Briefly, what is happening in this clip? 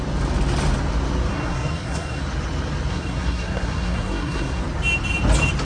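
Diesel engine of an SETC bus running with a steady low rumble as the bus drives along, heard from inside the cab.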